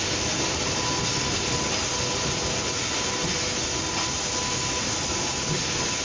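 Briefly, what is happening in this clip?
Plastic cup thermoforming machine line running.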